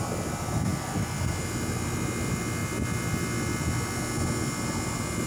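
Outdoor air-conditioner condenser unit running close to the microphone: a steady rush of fan air with a constant hum.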